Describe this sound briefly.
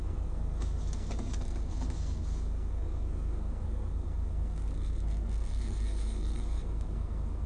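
Fishing boat's engine running steadily: a loud, even, low rumble.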